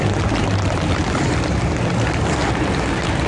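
Heavy rain falling, a steady hiss with many sharp drop ticks close to the microphone.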